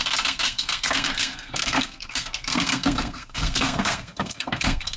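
Stiff plastic packaging being handled and pulled apart to free action-figure accessories, a rapid, uneven run of small clicks and crackles.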